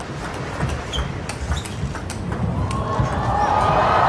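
Table tennis ball clicking off the rackets and the table in a fast doubles rally, the hits coming at an uneven pace. Background hall noise swells near the end.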